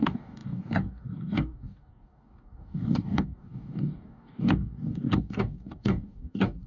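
Wooden mallet knocking on timber: a run of irregular, solid blows, with a short pause a little before the middle.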